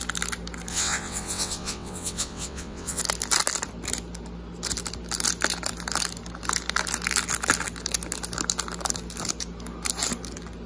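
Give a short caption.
Foil trading card packs crinkling and tearing as they are handled and ripped open.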